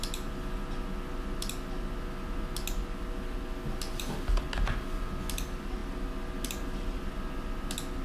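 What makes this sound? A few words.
computer mouse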